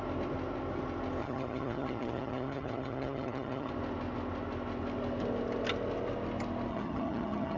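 Volvo VNL semi-truck's diesel engine idling, heard from inside the cab as the truck creeps slowly across the lot. Two short clicks come about six seconds in.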